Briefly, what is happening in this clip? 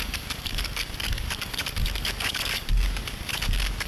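Footsteps through dry leaf litter and twigs on a forest floor: faint, continuous rustling and crackling.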